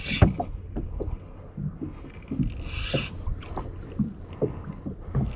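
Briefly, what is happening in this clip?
Water slapping and knocking against the hull of a small fishing boat, in irregular low knocks.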